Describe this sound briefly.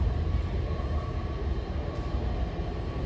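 Washington Metro Red Line train running at an underground platform.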